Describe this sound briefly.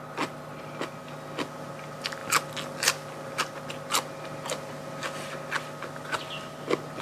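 A person biting and chewing crunchy food.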